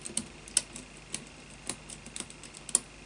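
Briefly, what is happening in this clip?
Lock pick and tension wrench working the pins of an Avocet padlock: many small, irregular metallic clicks and taps as the tension is rocked and the pins are picked, trying for a false set.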